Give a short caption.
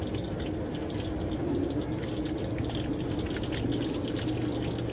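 Tofu pieces deep-frying in a pot of hot oil in a wire basket, a steady sizzle full of fine crackling.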